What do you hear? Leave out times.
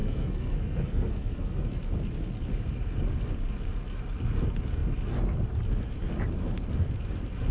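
Wind buffeting the microphone of a GoPro Hero 7 White on a moving bicycle: a steady, deep rushing noise.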